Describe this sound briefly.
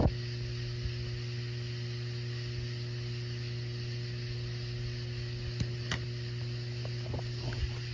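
A steady low hum over an even hiss.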